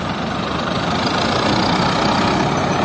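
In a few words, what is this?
tractor engine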